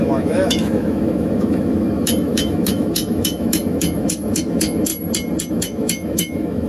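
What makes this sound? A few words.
hammer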